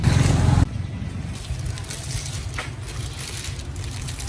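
Outdoor street background: a steady low rumble, with a brief loud rushing noise lasting about half a second just after the start and a faint click later.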